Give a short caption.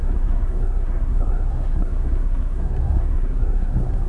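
Irisbus Crossway LE 12.8M city bus running, a steady low engine and road noise with no breaks.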